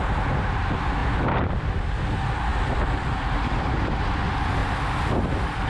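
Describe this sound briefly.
Wind buffeting the microphone of an action camera on a racing bicycle moving at about 35 km/h in a bunch of riders, a steady rushing noise with tyre and road noise underneath. A few brief knocks break through it.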